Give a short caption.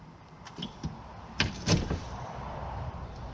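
Hammer blows on nails at a T1-11 wood siding panel.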